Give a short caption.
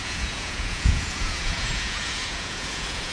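Steam locomotive No. 12 Hutchinson, a Beyer Peacock 2-4-0 tank engine, giving a steady hiss of steam escaping around its cylinders.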